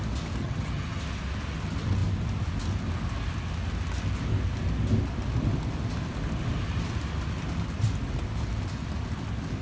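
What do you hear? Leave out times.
Heavy rain falling steadily, with a constant hiss and scattered sharp clicks of single drops striking close by. A low rumble runs underneath.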